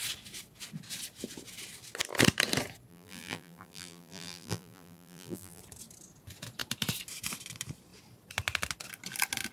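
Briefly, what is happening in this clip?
Close-up handling of stationery: round paper stickers are shuffled and tapped.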